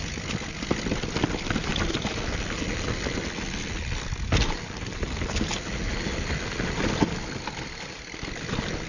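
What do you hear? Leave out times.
Mountain bike rolling down a rough dirt trail strewn with leaves and rocks: a steady rush of tyre and wind noise, with frequent clicks and rattles from the bike over bumps and several sharper knocks.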